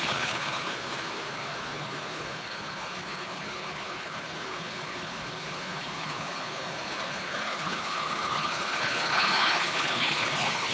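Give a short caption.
Model passenger train running on the layout track, a steady rolling rattle with a faint motor whine.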